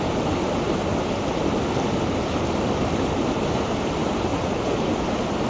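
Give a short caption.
Steady, even rush of a waterfall and the river flowing below it.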